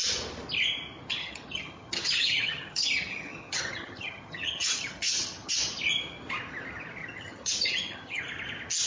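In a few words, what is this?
budgerigar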